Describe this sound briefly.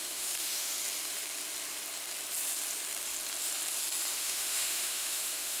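Cajun-seasoned alligator pieces sizzling steadily in hot avocado oil in a cast iron skillet, with scattered small crackles. A faint steady hum runs under the sizzle.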